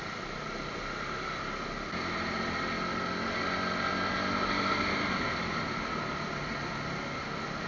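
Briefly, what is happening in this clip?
Motorcycle engine running with wind and road noise, picked up by a budget helmet-mounted action camera's built-in microphone.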